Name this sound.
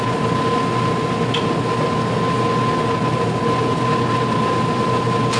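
plastic wrapper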